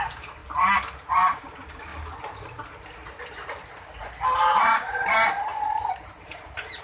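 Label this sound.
budgerigar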